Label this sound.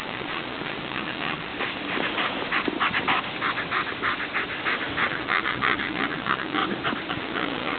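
dog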